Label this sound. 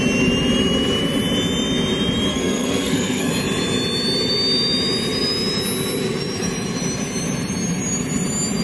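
jet turbine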